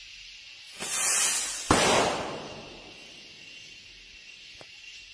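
A firework rocket fired from a hand-held PVC pipe launcher to scare monkeys: about a second of loud hissing as it flies off, then a sharp bang as it bursts, fading away over about a second.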